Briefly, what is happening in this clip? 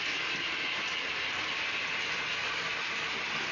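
TT-scale model trains running on the layout track: a steady whir of small locomotive motors and wheels rolling over the rails.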